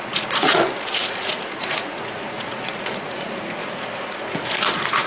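Light handling noises as a wax-coated wooden panel is lifted and shifted about on the work surface: a few short taps and rustles, the sharpest about half a second in and near the end.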